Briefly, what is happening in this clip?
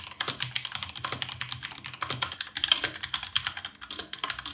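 Fast typing on mechanical gaming keyboards, a dense run of key clicks and clacks.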